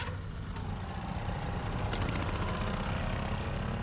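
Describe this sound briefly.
A procession of vintage two-stroke mopeds riding past one after another, their small engines buzzing, each rising and falling in pitch as it goes by.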